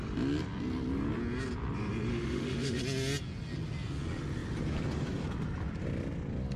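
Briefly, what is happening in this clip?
Dirt bike engines racing on a motocross track, their pitch rising and falling again and again as the riders open and close the throttle and shift gears.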